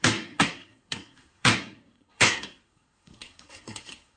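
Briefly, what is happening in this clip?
Claw hammer striking a screwdriver to knock surface-mount components such as ceramic capacitors off a circuit board.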